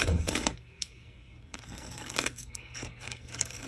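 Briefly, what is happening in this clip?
Paper and craft materials being handled and rustled.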